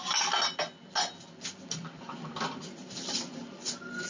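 Steel kitchen utensils and containers clinking, a quick cluster of sharp clinks in the first second and one more a moment later, then softer clatter. Near the end, cumin seeds are tipped from a small steel bowl into hot oil in a frying pan.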